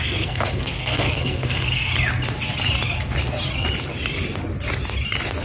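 Footsteps on a gravel dirt road at a walking pace, irregular small crunches, with a steady high-pitched insect buzz and short bird chirps.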